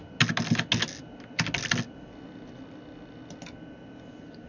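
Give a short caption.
Typing on a computer keyboard: short bursts of key clicks with pauses in between.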